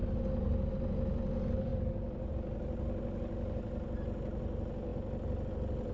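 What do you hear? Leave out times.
An Ocqueteau 715 boat's engine idling with a steady, even hum.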